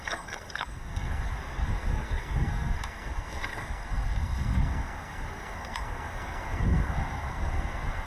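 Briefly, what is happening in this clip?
Wind buffeting the microphone in uneven gusts, a low rumble that swells and fades.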